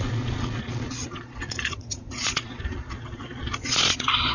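Pull string of a vintage talking G.I. Joe's voice box being drawn out of the mechanism: faint scratching with a few small clicks, louder for a moment near the end.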